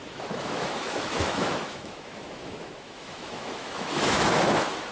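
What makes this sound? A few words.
ocean waves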